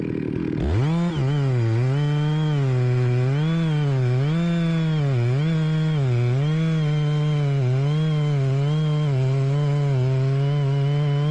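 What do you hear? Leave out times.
Two-stroke chainsaw cutting into the base of a melaleuca trunk, its engine pitch rising and falling as the chain bogs in the wood.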